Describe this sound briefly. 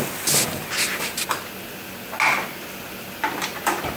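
Scattered light clicks and knocks of plastic as hands handle a plastic SpongeBob toy and its pieces.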